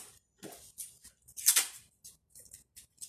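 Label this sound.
packing tape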